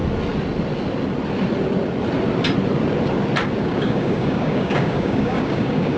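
Steel watertight door's dogging handles being levered open, a few sharp metallic clacks about a second apart over a steady low background rumble.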